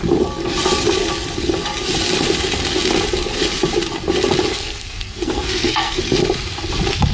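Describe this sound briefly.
Chopped onions and garlic frying in a stainless steel stockpot while a wooden spoon stirs and scrapes them over the pot bottom.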